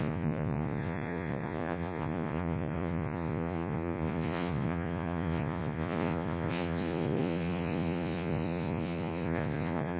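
Steady rush of wind buffeting the microphone on a moving motorcycle, with the motorcycle's running and road noise mixed in. A brighter hiss rises for a couple of seconds about seven seconds in.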